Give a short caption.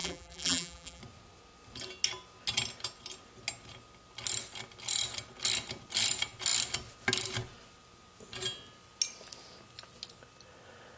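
Ratchet wrench clicking as it tightens the lock nuts on the ripper blade of a Jiffy STX ice auger blade assembly. The clicks come in two runs of quick, evenly spaced strokes with a pause between, plus a few lighter clicks.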